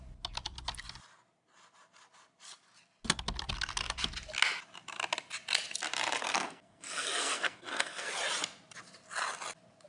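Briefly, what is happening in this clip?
Paper being torn and rustled by hand in irregular bursts, with a few sharp clicks, over a faint steady hum.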